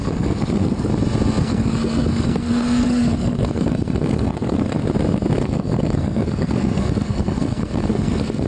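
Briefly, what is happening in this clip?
Honda CBR600RR inline-four engine running at speed in a high gear, its note rising and dipping several times as the throttle is opened and eased through the bends, with a heavy wind rush over the microphone.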